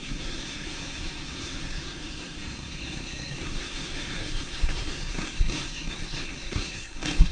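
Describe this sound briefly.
Honda CRF 230 dirt bike's single-cylinder four-stroke engine running as it rides a rough trail.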